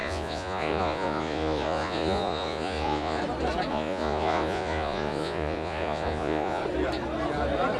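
Several people talking and calling out at once, an overlapping chatter of voices, with a low rumble underneath.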